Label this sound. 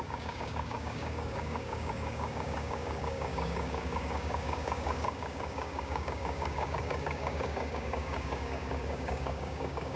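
bulldozer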